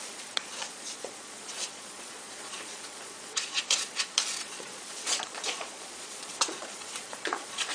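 Scattered light scratches and taps, bunched in short flurries: a kitten's claws and paws scrabbling on a wooden floor as it rolls and squirms in an unfamiliar post-surgery garment.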